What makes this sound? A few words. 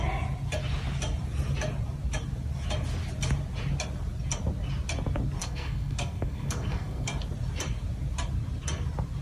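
wall clock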